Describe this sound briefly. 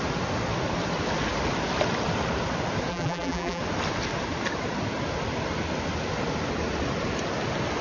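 Shallow sea surf washing over a sandy beach and water swirling around wading boots, a steady rushing.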